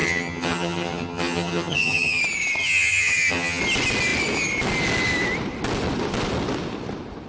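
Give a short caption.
A 1.1-inch, 56-shot firework cake firing.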